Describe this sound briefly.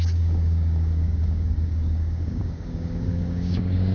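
Car engine and road noise heard from inside the cabin while driving.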